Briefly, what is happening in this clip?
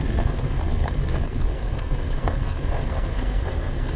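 Steady road and engine noise inside a moving car, heard through a dashcam's microphone.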